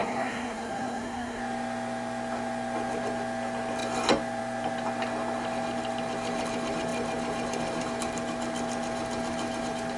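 Rikon 70-100 mini wood lathe running under its half-horsepower motor, a steady whine with a low hum beneath, as a knife held as a turning tool scrapes a spinning branch blank. There are two knocks, one near the start and one about halfway through, and light rapid ticking of the blade on the uneven wood in the second half.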